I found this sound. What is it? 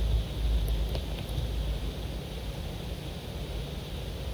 Soundscapes > Indoors
UPF Library
I recorded these samples inside the Pompeu Fabra University Library on the Ciutadella campus in Barcelona during a late afternoon study period. The space is naturally quiet, with soft HVAC hum.
indoors, quietbarcelona, library